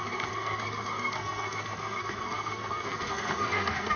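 Stand mixer motor running at a raised speed with a steady whine, its dough hook kneading parotta dough in a stainless steel bowl. Near the end the whine falls in pitch and dies away as the mixer winds down.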